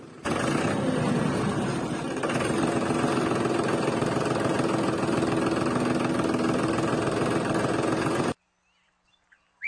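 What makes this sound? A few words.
model tractor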